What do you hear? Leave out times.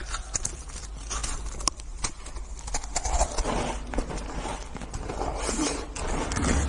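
Frozen shaved-ice chunks being bitten and chewed close to a clip-on microphone: a dense run of crisp crunches and crackles, with many sharp snaps as pieces break off.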